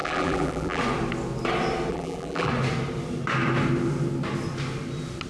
Bismarck & Microwave Towers
Bismarkturm, Microwave tower, overlook, viewing platform, hill, monument, telecommunications, DDR, Background Listening Post
13 July 2010, 13:09